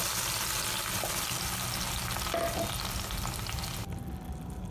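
Wet green masala paste sizzling loudly in hot mustard oil in a wok as it hits the oil, with a few light clicks. The sizzle slowly weakens, then drops away sharply about four seconds in.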